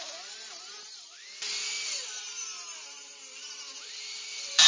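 Angle grinder cutting through a steel motorcycle frame tube, its whine rising and falling as the disc bites under load over a spray of sparks. Near the end the sound turns suddenly louder, with a sharp knock.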